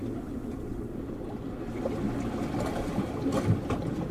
Fleury, France - recording in the rocks
recording the sea in the rocks
Captation ZoomH6
France métropolitaine, France, 26 December 2021, 16:20